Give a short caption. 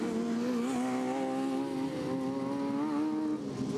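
Several racing lawn mowers' small engines running hard around a dirt track, overlapping. Their pitches rise and fall as the riders accelerate and ease off through the corners.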